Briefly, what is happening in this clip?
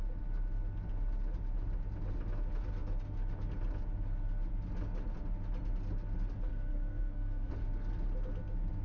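Sany SY35U mini excavator's diesel engine running steadily under working load, with a steady high whine over the low drone and scattered clicks.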